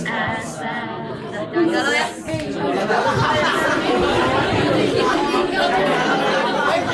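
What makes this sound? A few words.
crowd chatter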